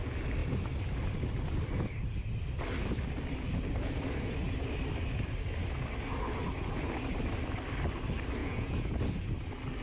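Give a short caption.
Wind buffeting the microphone and mountain bike tyres rolling fast over a dirt and gravel trail, a steady rushing rumble.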